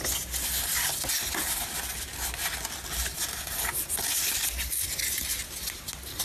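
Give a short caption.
Pokémon trading cards being handled and slid against one another: a few sharp clicks as the card stack is tapped and shifted.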